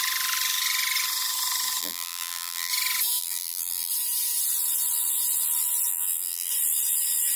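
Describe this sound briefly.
Power drill spinning a styrofoam block in its chuck while the foam is ground into a cone against an abrasive disc: a steady motor whine with a hiss of abrasion.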